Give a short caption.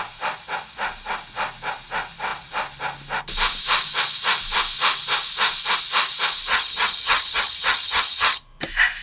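Steam locomotive chuffing from a DCC sound decoder's Wheeltappers 1P sound file, played through a series of small model-railway speakers in turn.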